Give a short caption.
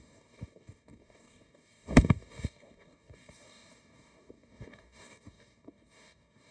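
Irregular clicks, knocks and rustling from handling the parts of a ceiling fan's light kit as it is taken down.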